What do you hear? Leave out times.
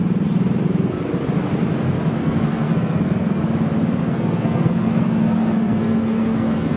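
Road traffic: cars and motorcycles running past in a steady rumble.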